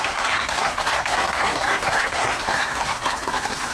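A small audience applauding a guest as he walks up to speak. The clapping is steady and thins out near the end.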